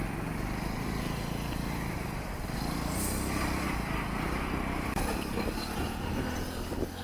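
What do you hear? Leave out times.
Passion Pro 100cc motorcycle's single-cylinder engine running steadily under way, with road and wind noise.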